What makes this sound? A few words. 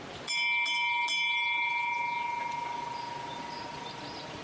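bell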